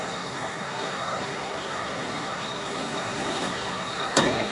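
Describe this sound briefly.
Steady whooshing blower noise with a low hum.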